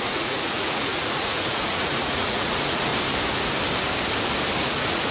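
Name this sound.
waterfall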